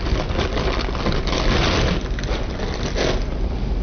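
Clear plastic bag crinkling in irregular bursts as it is handled and pulled off a telescope camera, loudest about two seconds in.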